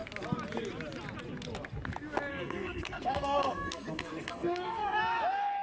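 Live sound of an amateur football match: players and onlookers shouting and calling out across the pitch, with a few sharp knocks, the loudest about two seconds in.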